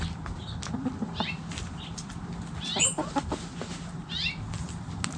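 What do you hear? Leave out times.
Chickens scratching and dust bathing in loose dry dirt.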